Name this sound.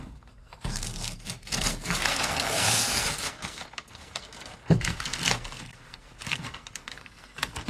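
paper masking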